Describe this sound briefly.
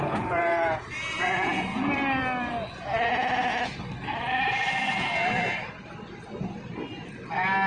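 Sheep bleating.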